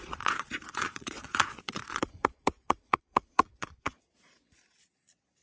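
Peppercorns and spices crushed with a pestle in a carved wooden cup. First come dense, gritty grinding and crunching strokes, then a quick run of sharp knocks about five a second. The sound stops a little over three and a half seconds in.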